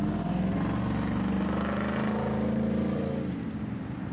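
A car engine running, its hum rising a little in pitch and growing louder, then fading out about three and a half seconds in.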